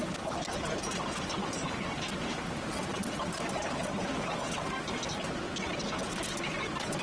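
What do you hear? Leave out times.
Yakisoba noodles and pork with onion frying in two pans on a gas stove: a steady sizzle with scattered sharp clicks of utensils against the pans.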